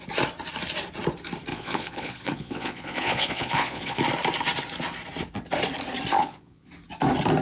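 Trading-card pack wrapper crinkling and tearing as it is opened, with cards rustling as they are handled; irregular rustles, with two sharper, louder crinkles about seven seconds in.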